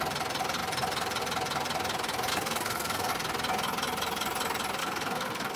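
Sonalika DI 750 III tractor's four-cylinder diesel engine running at a steady speed, heard close up at the fuel injection pump with its diesel clatter.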